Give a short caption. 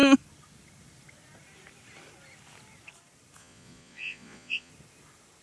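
Canada goose honking.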